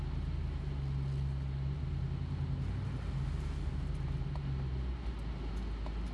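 Toyota Tundra pickup heard from inside the cab, rolling slowly along a dirt trail: a steady low engine drone with rough-road noise. The higher part of the hum eases off about four and a half seconds in.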